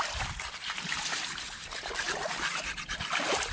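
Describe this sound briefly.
Sea water sloshing and splashing as capiz shells are rinsed in a steel pot dunked in the shallows.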